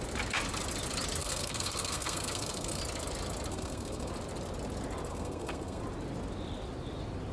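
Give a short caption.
Bicycle being handled on a quiet street.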